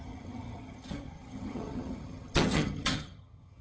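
A sliding window pushed shut, ending in a quick clatter of three or four knocks as the frame hits home about two and a half seconds in. After that the background goes quieter.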